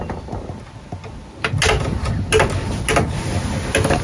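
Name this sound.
clicks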